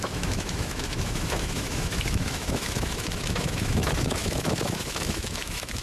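Heavy rain and wind noise heard from a moving vehicle: a dense, steady hiss peppered with many small taps of rain striking, over a strong low rumble of wind and road noise.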